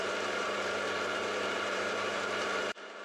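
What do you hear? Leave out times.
Milling machine running steadily, its spindle turning an edge finder, with a hum and several constant whining tones.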